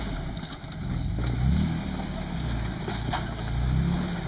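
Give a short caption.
Engine of a lifted 4x4 SUV rock crawling, its revs rising and falling over and over as the throttle is worked in short pulses, with a few sharp knocks along the way.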